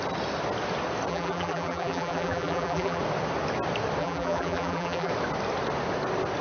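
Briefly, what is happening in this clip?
Rainforest ambience: a steady high-pitched insect drone over the even rush of a running stream, with a few faint calls now and then.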